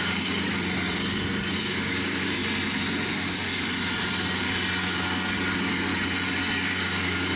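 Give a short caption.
Kubota B2910 compact tractor's three-cylinder diesel engine running at a steady speed, driving a 60-inch rotary cutter (brush hog) through grass as the tractor mows.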